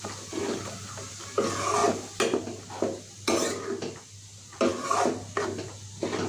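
Spatula stirring and scraping a thick mash of taro leaves and lentils in a kadai, in repeated strokes, with a few sharp knocks against the pan around the middle.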